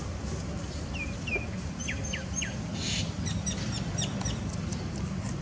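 Small birds chirping: a few short falling notes, then a quick run of high twittering ticks, over a steady low rumble.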